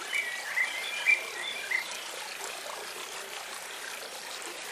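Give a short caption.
Animal calls: two bouts of short, high chirping notes repeated several times.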